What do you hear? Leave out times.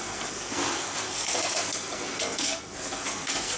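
Commercial kitchen background: a steady hiss with scattered knocks and clatter of equipment being handled.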